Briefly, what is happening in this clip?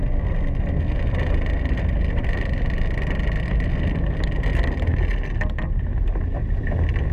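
Hobie Cat 16 catamaran sailing fast: wind buffeting the microphone and water rushing past the hulls, with a steady high whistle and scattered sharp ticks.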